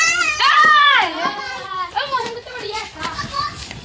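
A young child shouting and squealing with excitement, high-pitched and loudest in the first second or so, then quieter children's voices.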